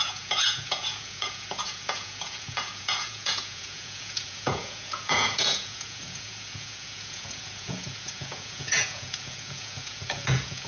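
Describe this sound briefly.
Chicken pieces and onions sizzling steadily in hot oil in a frying pan.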